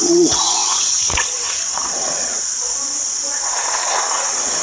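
Steady, high-pitched chorus of insects. A short low pitched sound comes near the start, and a single sharp knock about one and a half seconds in.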